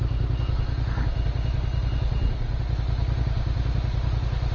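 Motorcycle engine idling with a steady low pulsing. A brief rush of noise comes near the end.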